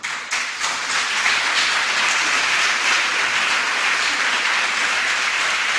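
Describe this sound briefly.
Audience applauding: a few scattered claps.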